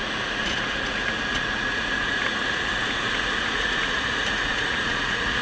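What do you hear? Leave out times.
Honda scooter running at a steady cruise while ridden, with wind rushing over the microphone.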